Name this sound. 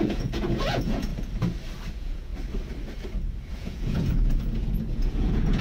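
elevator door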